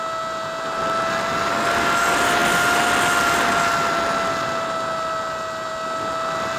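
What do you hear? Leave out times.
Electric motor and propeller of a Versa Wing RC flying wing, heard from on board, running at steady throttle with a steady whine.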